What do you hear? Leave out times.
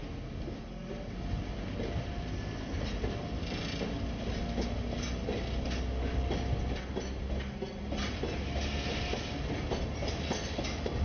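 Chichibu Railway Deki 100-class electric locomotive hauling a freight train of hopper wagons away from the station.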